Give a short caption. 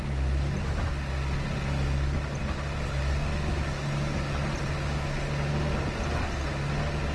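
Four-wheel-drive vehicle's engine running at a steady, even note while it crawls along a rough dirt track, heard close up from the bonnet.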